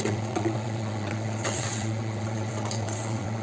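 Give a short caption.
Steady low hum, with faint clinks and scrapes of a metal spoon stirring batter in a steel bowl.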